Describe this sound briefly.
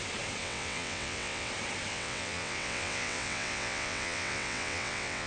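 Steady rushing of a waterfall.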